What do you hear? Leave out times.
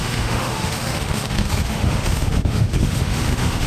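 Several compact demolition-derby cars' engines running hard and revving up and down together, with occasional bangs of impacts.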